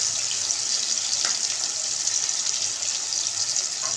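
Onion frying with cumin seeds in hot oil in a pan: a steady sizzle, with a couple of faint taps in the middle and near the end.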